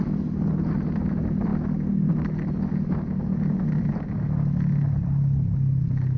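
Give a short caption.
Motorcycle engine running steadily at cruising speed in fourth gear, heard from the rider's own bike.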